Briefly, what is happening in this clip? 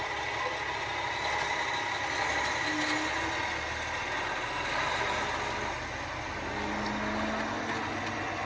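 A motor vehicle's engine idling steadily, a constant hum and hiss with a low rumble.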